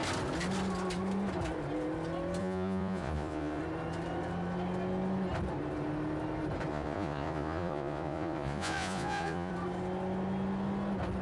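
In-cabin sound of a Mitsubishi Lancer Evo rally car's turbocharged four-cylinder engine pulling hard through the gears, its pitch climbing and then dropping at each shift, several times over. Short bursts of sharp cracks come near the start and again about eight and a half seconds in.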